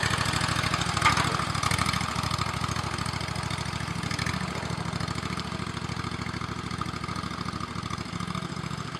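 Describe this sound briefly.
The 25-horsepower Briggs & Stratton engine of a single-axle hydraulic-drive tractor running steadily under way.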